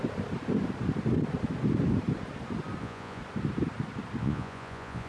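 Wind buffeting the microphone in uneven low gusts, with no siren tone to be heard.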